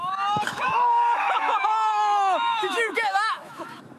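Several high-pitched women's voices shouting and calling out at once during a football drill. The shouting goes on for about three and a half seconds and then breaks off.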